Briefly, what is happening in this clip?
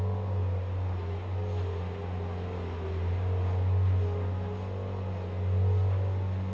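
John Deere skid steer's engine running steadily as the machine spreads bedding.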